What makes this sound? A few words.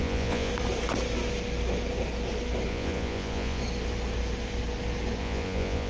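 car engine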